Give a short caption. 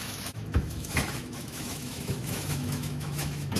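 Crinkling plastic food bags and light knocks of packages set down on refrigerator shelves as groceries are put away: a run of irregular rustles and clicks with a few louder thumps.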